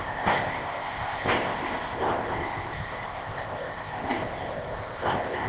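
Radio-controlled 2WD buggies racing on a clay track: a steady mix of motor whine and tyre noise, broken by several sharp clacks as the cars land and bump.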